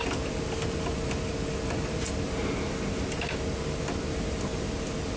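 A few faint small clicks of a pinch roller and its parts being pressed back into a Philips DCC900 tape mechanism by hand, over a faint steady hum.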